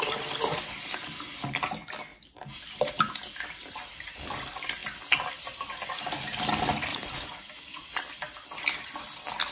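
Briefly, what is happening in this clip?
A thin stream of tap water runs into a small stainless-steel bowl in a bathroom sink.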